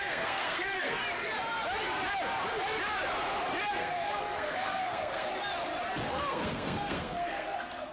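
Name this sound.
crowd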